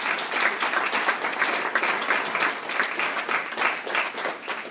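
A small audience applauding with dense, steady clapping, thinning out near the end.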